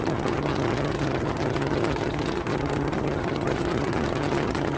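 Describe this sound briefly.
Steady rushing noise with a constant low hum from an FPV model plane's onboard audio feed, while the plane glides with its motor drawing almost no current.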